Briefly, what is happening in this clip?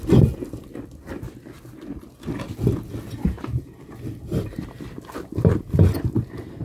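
A goat eating food scraps from an enamel bowl in hay: irregular chewing, slurping and rustling sounds.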